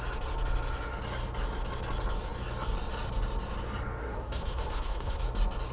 Sound effects > Objects / House appliances
OBJWrite-Blue Snowball Microphone Crayola Washable Dry Erase Marker, Writing Nicholas Judy TDC
A crayola washable dry erase marker writing.
Blue-brand, dry-erase, Blue-Snowball, write, crayola, washable, marker, foley